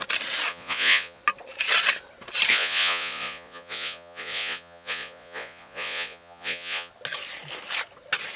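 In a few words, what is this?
trowel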